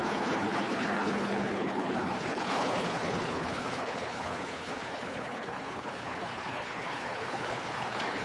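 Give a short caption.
Street traffic: cars driving past, a steady rush of tyre and engine noise that swells as vehicles go by.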